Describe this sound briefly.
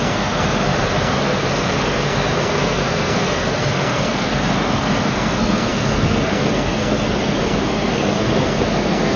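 Car engine idling steadily in the engine bay, a constant hum and hiss with no change in speed.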